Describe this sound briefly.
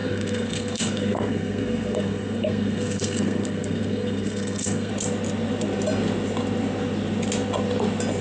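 Kitchen knife cutting a head of cauliflower into small florets by hand: faint, irregularly spaced snaps and clicks as the blade cuts through the stems.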